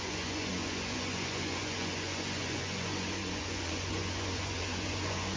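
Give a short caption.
Steady low hum with a layer of hiss, unchanging throughout: background machine and room noise.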